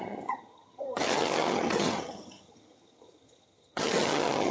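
Aerial 'paradise' firework shots going off one after another: a bang right at the start, another about a second in and a third near the end. Each bang fades away over a second or so.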